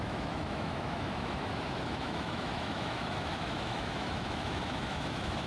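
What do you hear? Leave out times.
Ocean surf breaking on the shore, a steady, even rushing noise with no distinct single wave.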